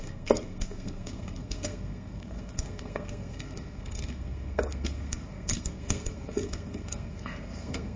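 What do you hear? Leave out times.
Hand hex driver tightening screws into metal brackets on an aluminium extrusion rail: scattered light metallic clicks and ticks as the tool turns and the parts shift.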